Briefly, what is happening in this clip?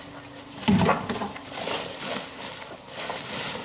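Cattle feed being handled from plastic sacks into a plastic bucket: scattered knocks and rustling.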